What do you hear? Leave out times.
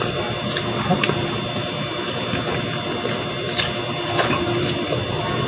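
Close-up eating sounds: soft, irregular chewing with a few sharp clicks of cutlery against a plate, over a faint steady room hum.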